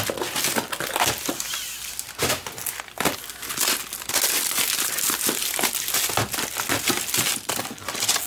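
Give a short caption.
Foil trading-card pack wrappers crinkling and tearing as Topps Chrome packs are ripped open, in a dense run of irregular crackles.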